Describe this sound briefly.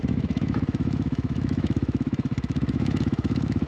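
Honda CRF250F's single-cylinder four-stroke engine running steadily as the trail bike is ridden.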